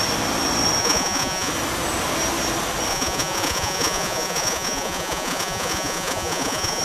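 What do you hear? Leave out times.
Multirotor octocopter hovering under load with a payload slung beneath it.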